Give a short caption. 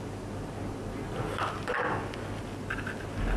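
Light plastic clicks and knocks from handling a small portable humidifier: cotton wicks pushed into its top and the top fitted onto the plastic water tank. A handful of separate taps with light rustling between.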